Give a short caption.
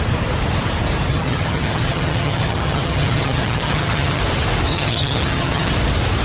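Outdoor forest ambience: a steady low rumble and hiss.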